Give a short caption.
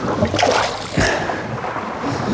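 Water slopping against a drifting boat's hull, with wind on the microphone.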